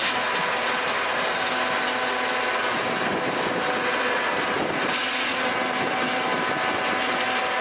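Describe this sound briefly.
Small farm tractor's engine running steadily under load as the tractor pulls a plough through the soil, heard close to the engine.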